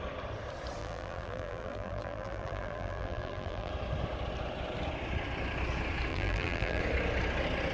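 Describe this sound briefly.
Traffic with a heavy vehicle's engine running.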